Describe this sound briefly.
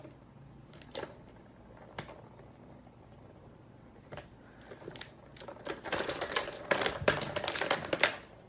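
Plastic balls clicking and rattling around the tracks of a three-tier plastic ball-track cat toy as a kitten bats at them.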